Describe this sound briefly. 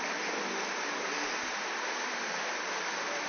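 A steady rushing hiss with faint traces of a voice underneath.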